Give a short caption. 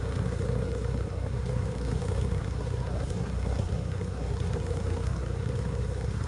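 Massey Ferguson 245 tractor's three-cylinder diesel engine running steadily under load while pulling a seed drill across a ploughed field.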